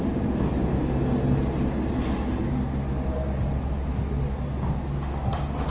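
Steady low hum of background noise.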